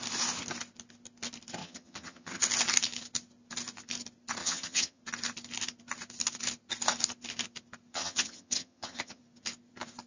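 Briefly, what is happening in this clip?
Plastic candy-kit packaging being opened and handled: crinkling and rustling of the wrappers.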